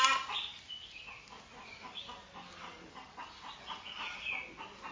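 Bird calls: one loud, harsh call of about half a second right at the start, then many short, fainter calls scattered through the rest.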